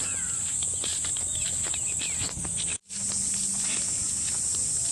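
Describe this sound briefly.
Outdoor field ambience.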